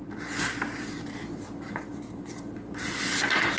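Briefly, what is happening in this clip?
Pages of a large illustrated children's Bible being turned by hand in search of a picture.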